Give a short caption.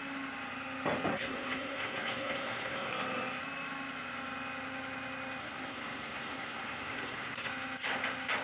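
Flatbed tow truck's engine idling steadily while the broken-down pickup is unloaded from its tilted bed.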